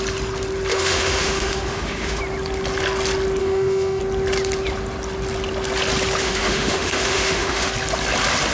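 A steady hum held at one even pitch, over a low rumble of wind on the microphone.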